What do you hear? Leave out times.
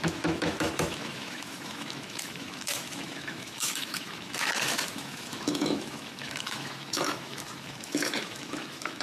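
Home cooking sounds: food frying in oil in a pan, with a run of sharp clicks and clatters from utensils and dishes.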